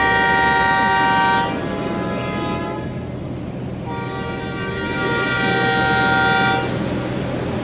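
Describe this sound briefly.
Titan Trackmobile's air horn sounding the grade-crossing signal: long, long, short, long.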